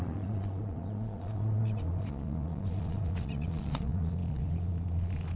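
Small birds chirping in short, high notes scattered throughout, over a steady low hum, with a single sharp click about three and a half seconds in.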